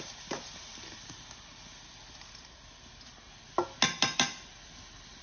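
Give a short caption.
Washed parboiled rice sizzling as it starts to dry-roast in a hot iron cheenachatti.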